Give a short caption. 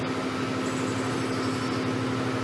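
Steady drone of a tugboat's diesel machinery heard from inside the vessel.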